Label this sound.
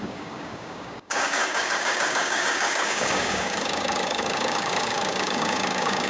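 diesel engine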